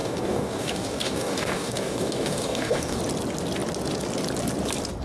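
Shallow meltwater trickling and running over thawing ice, with scattered small splashes and drips that give short rising plinks.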